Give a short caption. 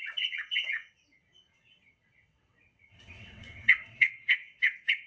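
Yellow-vented bulbul singing: three bouts of rapid runs of short notes.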